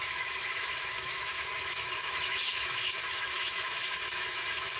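Sliced onions sizzling in hot oil: a steady frying hiss with scattered small pops and crackles, at the start of browning.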